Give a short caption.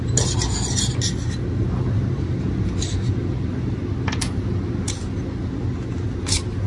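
Metal scraper prying cured resin test prints off a 3D printer's build plate.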